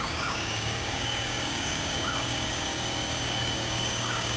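A motor's high-pitched whine that rises in pitch over the first half second, then holds steady, over a low hum. A few faint short chirps sound above it.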